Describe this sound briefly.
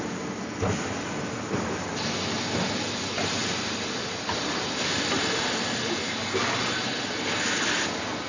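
Machinery of a stainless steel cookware production line running.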